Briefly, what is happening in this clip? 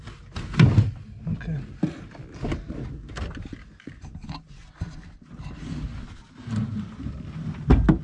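Irregular knocking, scraping and rattling as the heater box housing is wrestled loose from the firewall of a 1970 Chevelle.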